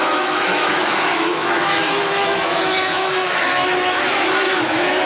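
A pack of small dirt-track race cars running at high revs together, one of them powered by a Honda CBR 600 motorcycle engine. Several engine notes overlap, each rising and falling as the cars lap the oval.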